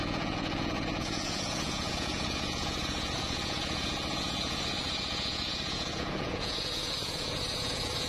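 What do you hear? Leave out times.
Homemade engine-driven circular saw bench running steadily while its large blade rips an old mahogany log into slabs, with a steady engine note under the hiss of the cutting. The sound shifts abruptly a few times.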